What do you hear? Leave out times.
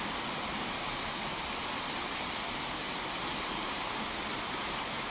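Mountain stream rushing over rocks below a small waterfall: a steady, even rush of water that does not change.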